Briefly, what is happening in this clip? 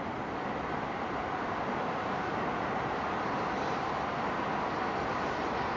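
A Shinkansen train running past on elevated track, its steady rumble and hiss swelling gently as it draws level, over the general noise of the city.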